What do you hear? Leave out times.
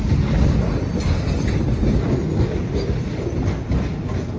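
Train running past, with wheels clicking over rail joints.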